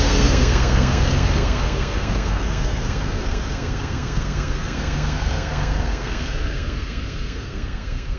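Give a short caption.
City road traffic.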